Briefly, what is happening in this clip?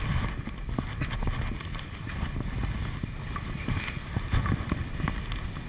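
Wind rushing over the microphone of a helmet-mounted action camera during a downhill ski run, mixed with the hiss and scrape of skis on snow and scattered small knocks.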